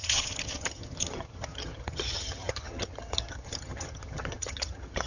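Close-miked biting into and chewing a flaky chestnut-cream pastry, its crisp layers crackling in a dense run of small crunches.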